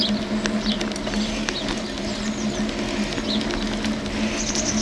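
Songbirds chirping in short, high, falling notes, scattered through and busiest near the end, over a steady low hum and the light scattered clicks and rattles of the bicycle rolling along.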